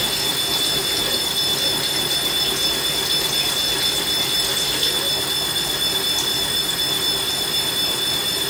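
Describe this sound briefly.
Synix 7kg front-loading washing machine spinning up.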